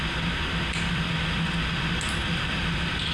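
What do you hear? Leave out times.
A handful of faint, sharp clicks from snap ring pliers and steel snap rings as the retaining rings are sprung out of a linear bearing housing.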